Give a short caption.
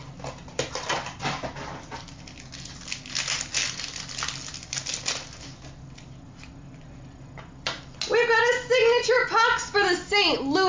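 Plastic wrapping and packaging crinkling and tearing, with many light irregular clicks and taps, as a sealed box of hockey-card packs is unwrapped and opened by hand, over a low steady hum.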